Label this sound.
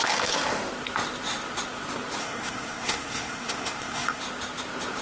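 substrate granules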